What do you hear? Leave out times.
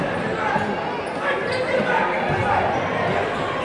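A basketball being dribbled on a hardwood gym floor during play, under the steady chatter and calls of a crowd, echoing in a large gymnasium.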